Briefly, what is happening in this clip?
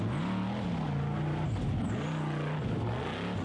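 Rock bouncer buggy's engine revving hard under load as it climbs a steep dirt hill.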